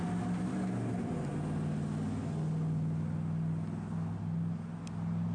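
A road vehicle's engine running with a steady low drone, with the tail of a siren dying away at the start.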